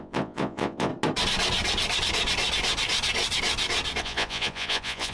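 A small hammer taps quickly on a pickup's sheet-metal inner fender, about five taps a second, knocking down raised spots; after about a second and a half it gives way to steady hand sanding of the painted metal, a fast scratchy rubbing that scuffs the paint so body filler will grip.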